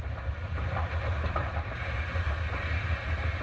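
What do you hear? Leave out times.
Long-travel Subaru Outback driven hard over a rocky gravel track, heard onboard: a steady low rumble of its flat-four engine and drivetrain under a rush of tyre and gravel noise, with scattered clattering knocks from stones and the suspension.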